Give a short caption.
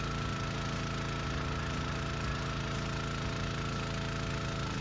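Kohler 6.5 single-cylinder engine of a 27-ton log splitter running steadily while the hydraulic ram is cycled to bleed air out of the fresh hydraulic fluid.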